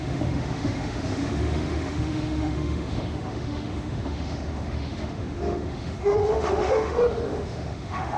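Steady low rumble of street traffic, then a dog barking in several short, loud bursts over the last few seconds.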